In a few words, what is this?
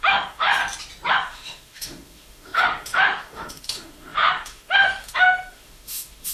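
calls and metal clinks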